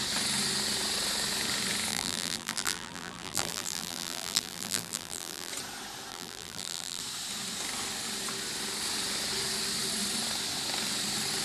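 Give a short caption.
Automatic cap visor sewing machines running steadily with a hum and a high hiss.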